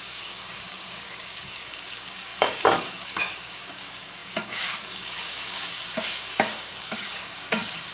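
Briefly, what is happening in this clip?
Sliced mushrooms and ground meat sizzling in a frying pan with a steady hiss.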